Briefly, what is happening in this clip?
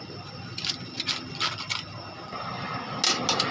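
Cabbage leaves being pressed down into a large aluminium cooking pot: scattered light clicks and knocks against the pot.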